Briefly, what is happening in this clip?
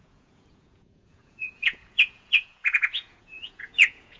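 A bird singing the same phrase again and again.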